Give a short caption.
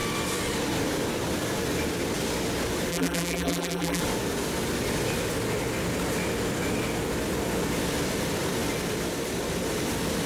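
Steady factory-floor din from running machinery and fans in a woodworking shop, with faint steady whines that come and go.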